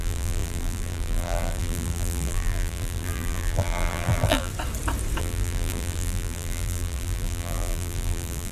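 A wood campfire crackling and sizzling as a steady hiss with fine crackles, over a low rumble. A few sharper clicks come about four and a half seconds in.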